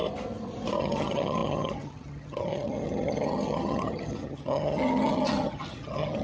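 Domestic pigs calling: a series of about five harsh, rasping grunts and calls, each lasting up to about a second.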